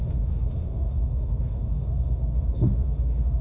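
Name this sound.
car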